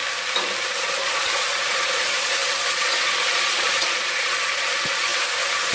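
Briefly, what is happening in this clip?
Chopped vegetables sizzling as they fry in hot oil in a pressure cooker, stirred with a ladle, with a few light clicks of the ladle against the pot.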